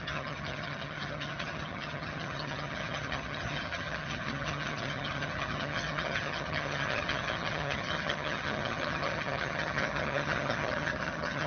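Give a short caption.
Heavy diesel engine of earthmoving machinery running with a deep rumble, with a few sharp knocks.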